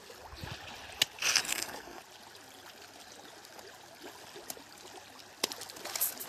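Shallow stream trickling steadily, with a few sharp clicks and a brief rustle about one and a half seconds in.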